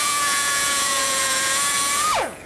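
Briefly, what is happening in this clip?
Central Pneumatic air die grinder with a rotary rasp, cutting to enlarge a hole in a steel bracket.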